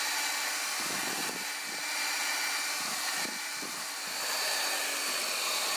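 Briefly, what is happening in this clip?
Electric hand mixer running steadily at medium speed, its beaters whipping egg yolks and sugar in a glass bowl.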